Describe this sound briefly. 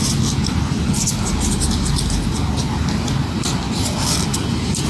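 Folded paper units of a 3D origami model being handled and pressed together, making faint irregular crinkles and small clicks over a low steady room hum.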